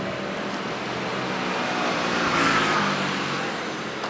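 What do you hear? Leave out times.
Street traffic noise.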